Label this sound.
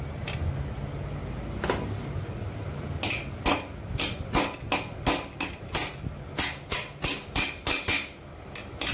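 hammer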